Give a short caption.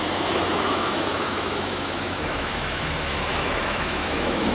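Karcher HD 6/15-4 Classic electric pressure washer's high-pressure jet spraying water onto a car's tyre and wheel arch, a loud, steady hiss with a low hum underneath.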